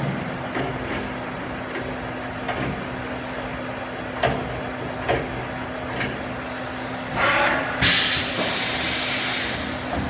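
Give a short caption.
Akira Seiki Performa V4 CNC vertical machining center running a program, with a steady hum throughout.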